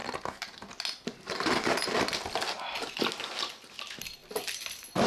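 A key scraping and tearing through packing tape on a cardboard box, then cardboard rustling and scraping as a bottle is pulled out of it. A loud thump about five seconds in.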